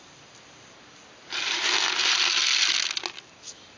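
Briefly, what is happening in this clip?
Dried corn kernels rattling in a bucket.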